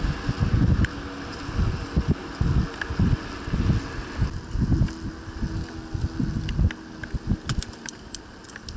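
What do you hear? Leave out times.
Wind buffeting the microphone of a camera on a moving bicycle in irregular low gusts, over a steady hiss of tyres rolling on asphalt.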